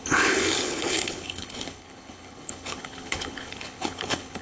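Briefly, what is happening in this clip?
Handling noise of a plastic action figure: scattered small clicks and scrapes as its translucent plastic wings are worked out of and pushed into the pegholes in its back and flexed on their joints.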